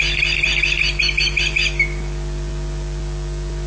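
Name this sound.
osprey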